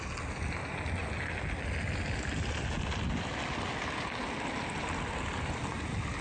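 Wind gusting on the microphone, low rumbles over a steady rushing hiss.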